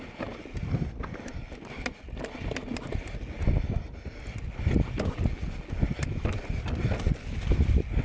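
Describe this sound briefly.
Mountain bike rolling over a rocky trail: tyres running on rock and grit, with frequent knocks and rattles from the bike, over a steady wind rumble on the microphone.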